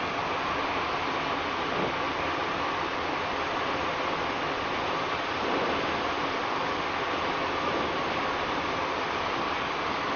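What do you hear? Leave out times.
Steady cockpit noise of a Cessna Citation Encore twin-turbofan business jet in flight: an even rush of airflow mixed with engine hum.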